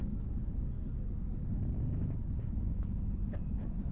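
Low, steady rumble of a car's engine and road noise heard from inside the cabin.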